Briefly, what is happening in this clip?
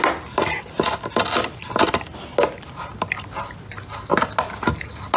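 Rottweiler gnawing and crunching on a giant scapula bone.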